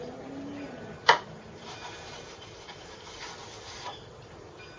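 A sharp metallic clink about half a second in, then a machined aluminium milling-machine carriage part rubbed back and forth across a flat plate for several strokes.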